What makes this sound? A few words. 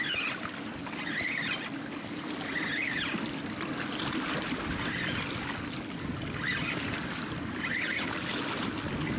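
water splashing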